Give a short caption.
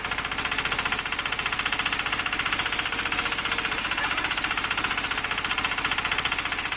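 A vehicle engine running steadily with a fast, even pulsing beat as it pulls the vehicle up a dirt road.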